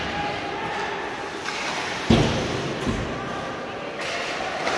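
A basketball thudding a few times, the loudest about two seconds in, amid voices echoing in a gymnasium.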